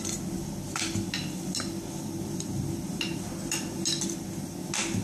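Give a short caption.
Rolling pin rolling out a stuffed paratha on a steel plate, clicking and knocking against the metal with each stroke.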